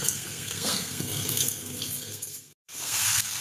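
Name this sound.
water tap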